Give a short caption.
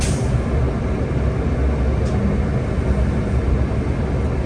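Solaris Urbino 18 articulated city bus driving, a steady low rumble of engine and road noise heard from inside, with a few faint clicks.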